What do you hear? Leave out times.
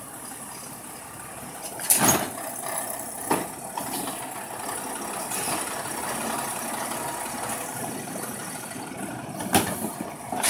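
Natural-gas side-loader garbage truck at work.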